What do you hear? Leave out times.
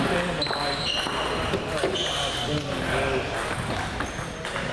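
Table tennis balls being struck and bouncing off paddles and tables, a run of short, high, hollow clicks from rallies on several tables, with people talking in the background.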